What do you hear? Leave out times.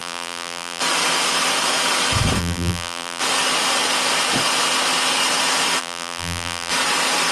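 Electric stand mixer running at speed, its wire whisk beating egg whites and caster sugar for meringue.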